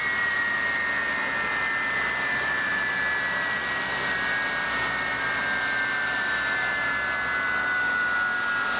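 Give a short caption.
Boeing 767 turbofan engines winding down after shutdown at the stand: a whine that falls slowly and steadily in pitch over a continuous rushing hum.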